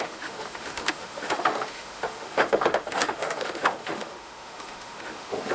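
Car wiring harness being pulled out of the engine bay by hand: wires, plastic connectors and conduit rustling, scraping and clicking against the bodywork in an irregular clatter.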